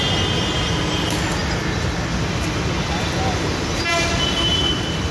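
Steady low traffic rumble with a short vehicle horn toot just before four seconds in. A shout is heard at the very start, and a badminton racket smacks the shuttlecock about a second in.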